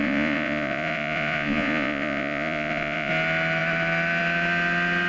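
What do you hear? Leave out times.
Yamaha R1 inline-four sportbike engine heard from the rider's seat at full throttle.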